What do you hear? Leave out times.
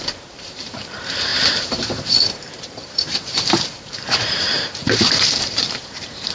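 Kitten moving about on newspaper: soft paw scuffling and paper rustling, faint, with a few light knocks.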